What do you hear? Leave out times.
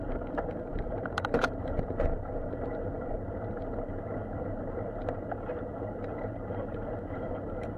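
Bicycle ride on wet city streets.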